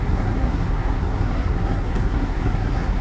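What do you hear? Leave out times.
Steady low machinery hum inside a motorhome.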